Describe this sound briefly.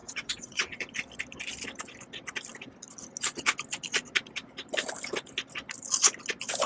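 Close-up crunching and chewing of Lay's Texas BBQ potato chips: a dense run of crisp crackles.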